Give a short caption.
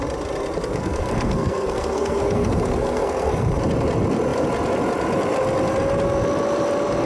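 Electric scooter motor, a Razor E300 overvolted on a 48 V battery and 1000 W controller, whining as it accelerates from a standstill to about 27 mph.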